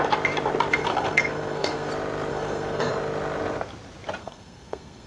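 A spoon clinks quickly and repeatedly against a metal cup as coffee is stirred, over a steady hum that cuts off about three and a half seconds in. A few faint clicks follow.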